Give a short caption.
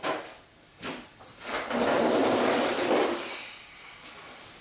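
A few sharp knocks and clunks of metal.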